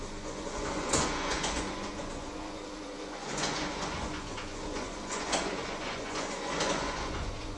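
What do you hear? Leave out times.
Electric hand mixer beating in a metal bowl: a steady motor whirr with repeated clicks and clatters of the beaters against the bowl.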